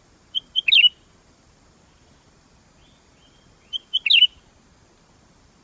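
Leafbird singing: two short phrases about three seconds apart, each a couple of quick high notes followed by a louder, rapid flourish.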